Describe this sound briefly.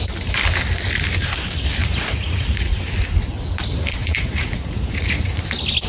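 Dry reed stalks rustling with scattered clicks as bundles of reeds are handled and laid against a wooden pole frame, with faint bird chirps in the background.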